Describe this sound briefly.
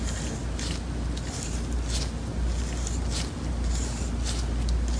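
Irregular faint clicks and small handling noises from a Heli-Coil insertion tool being turned slowly by hand, winding a wire thread insert into a stripped hole in an aluminium engine case, over a low steady hum.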